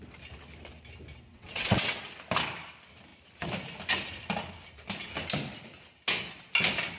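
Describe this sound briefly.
Steel plate armour clanking and weapons striking armour and a shield in full-contact sparring.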